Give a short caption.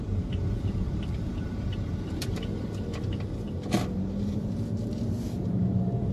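Car cabin noise while driving: a steady engine and road rumble whose hum drifts slowly up and down in pitch with speed.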